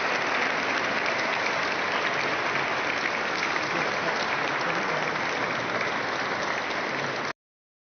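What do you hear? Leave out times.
A church congregation applauding: a low, quiet stretch with faint clicks.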